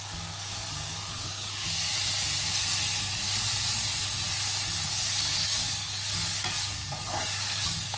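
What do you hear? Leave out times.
Garlic frying in butter in a pan, with a steady sizzle.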